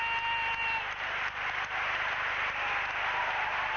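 Large concert crowd applauding and cheering, a dense steady roar, with two high steady whistle-like tones over it in the first second.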